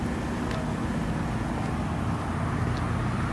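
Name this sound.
traffic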